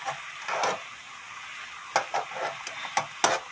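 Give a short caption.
Pot of water at a rolling boil with somyeon noodles in it, a steady hiss, with scattered light clicks and taps as the noodles are stirred in the pot.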